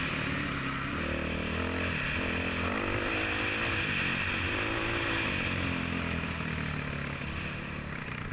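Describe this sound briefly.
KTM dirt bike engine running under the rider, revving up and falling back repeatedly as the throttle is worked.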